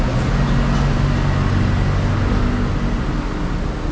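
A steady low mechanical hum with a faint noise haze, unchanging throughout.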